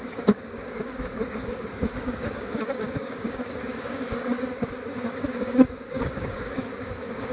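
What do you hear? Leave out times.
A clustered swarm of honey bees buzzing in a steady, dense hum. A few sharp knocks cut through it.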